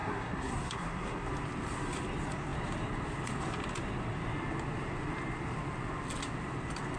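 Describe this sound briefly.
Steady low background rumble with a few faint ticks and paper rustles from a pen and notebook being handled.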